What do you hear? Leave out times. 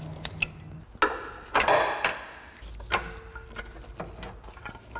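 Scattered clicks and rattles of hands working electrical connectors and parts under a car.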